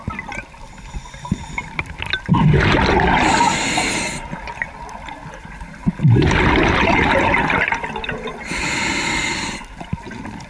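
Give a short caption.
Scuba diver's exhaled breath bubbling out of the regulator underwater.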